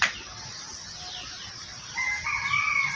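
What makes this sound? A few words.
rooster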